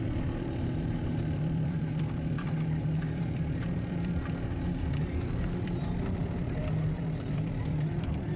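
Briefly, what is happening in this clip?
Steady low engine drone over a rumbling noise, unchanging in pitch and level, with a few scattered clicks.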